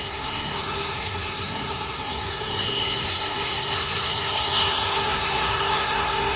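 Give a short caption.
Thunder Tiger Mini Titan electric RC helicopter spooling up.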